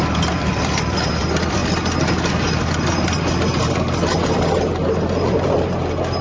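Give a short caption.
New Holland 480 tractor engine running steadily while its rotavator tills dry soil, a constant low drone under a dense patter of clicks from clods and stones striking the spinning blades and hood.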